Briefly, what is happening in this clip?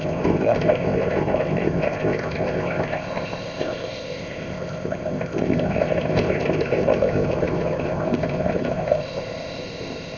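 Underwater sound through a diver's camera.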